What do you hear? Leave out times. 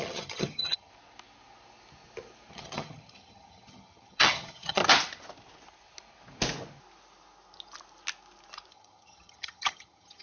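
Kitchen handling sounds as a glass bowl of marinating tuna is moved, covered and set into a refrigerator: scattered knocks and clinks, with a few louder thunks.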